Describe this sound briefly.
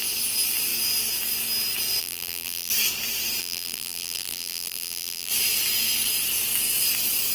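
1500 W fiber laser cutting machine running as its cutting head cuts a gold titanium-plated stainless steel sheet: a steady hiss with a thin high whine and a low hum, broken by a few brief sharp cracks.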